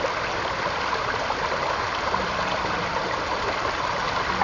Zhonggua Rd., Puli Township - In the morning
Birds call, Cicadas cries, In the stream shore
Zoom H2n MS+XY